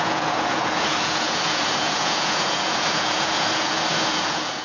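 Steady drone of woodworking machinery running: an even rushing noise with a steady hum under it, fading out just before the end.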